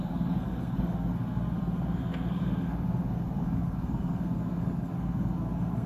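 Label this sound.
hum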